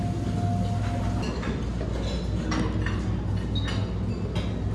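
Dining-room clatter at a buffet: scattered clinks of dishes and cutlery over a steady low hum, the clinks coming more often from about one and a half seconds in.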